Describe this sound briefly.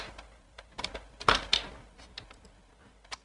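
Computer mouse and keyboard clicks.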